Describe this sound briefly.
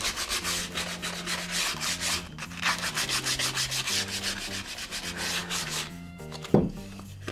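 Wooden loom pieces being hand-sanded with coarse 80-grit sandpaper: quick back-and-forth rubbing strokes that smooth the sawn edges.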